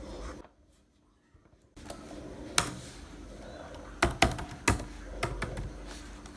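Laptop keyboard keys clicking as a password is typed: single presses at irregular spacing, a few in quick succession about two-thirds of the way through. About half a second in, the sound drops out entirely for just over a second.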